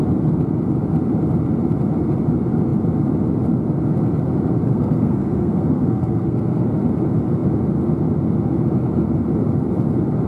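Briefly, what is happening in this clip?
Boeing 747-400 in flight, heard inside the passenger cabin beside the wing: a steady, loud, deep rush of engine and airflow noise that does not change.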